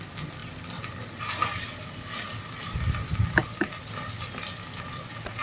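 Sliced onions sizzling softly in oil in a pot while a spatula stirs them, with two light clicks a little past the middle.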